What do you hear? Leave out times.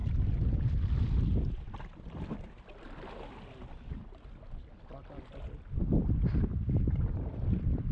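Wind buffeting the microphone on a small boat at sea, with the wash of the water underneath.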